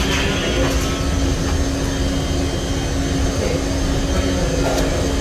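Steady low mechanical hum and rumble with a constant tone, and a few faint clicks.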